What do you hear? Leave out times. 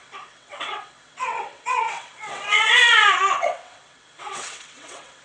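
Newborn baby crying: short fussy cries.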